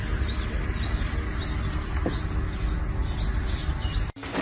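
A bird chirping over and over, about two short rising chirps a second, over a steady low outdoor rumble. It cuts off suddenly near the end.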